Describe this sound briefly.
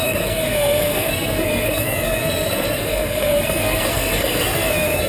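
Airflow rushing past the cockpit of an SZD-51-1 Junior glider in flight, heard from inside the cockpit. It is a steady rush with a thin tone that wavers slowly up and down in pitch.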